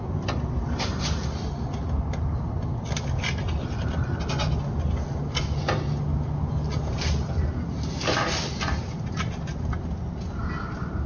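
Scattered light clicks and knocks of hand tools and bolts against metal parts as a clutch assembly is fitted, over a low steady hum.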